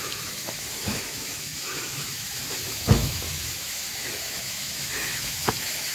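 Footsteps on a stony path with a few scattered knocks, one louder low thump about three seconds in, over a steady high hiss.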